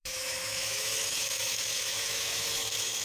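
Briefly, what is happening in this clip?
Small brushed DC motors whirring steadily at speed.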